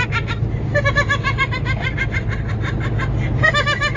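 A woman laughing hard in three bouts of rapid, high-pitched "ha"s with short breaks between them, over the steady low drone of a semi truck's engine and road noise inside the cab.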